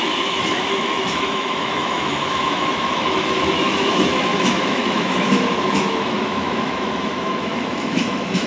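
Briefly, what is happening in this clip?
JR Kyushu BEC819 series DENCHA battery-electric train pulling out and passing close by: a steady electric motor whine over the rolling noise.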